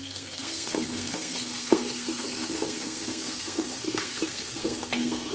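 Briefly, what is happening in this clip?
Small onions sizzling as they are sautéed in hot sesame oil with mustard seeds, fenugreek and dried red chillies, stirred with short scrapes and taps against the pan.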